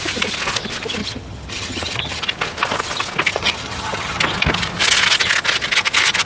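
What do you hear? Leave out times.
Motorcycle helmet being handled and wiped down: rubbing and scraping with scattered sharp clicks and knocks from its shell and plastic trim pieces.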